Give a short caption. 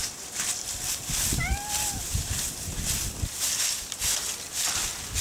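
Dry, dead oat cover-crop straw rustling and crackling as it is pulled up by hand and shaken off its roots.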